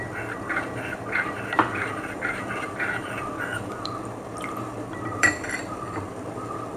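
Watermelon juice and milk boiling in a steel pot, bubbles popping irregularly. One sharp metallic clink with a short ring comes about five and a half seconds in.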